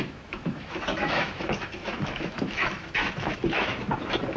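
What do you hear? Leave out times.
Irregular knocks, scuffs and clicks of several men moving about on a wooden floor and getting through a barred jail-cell door.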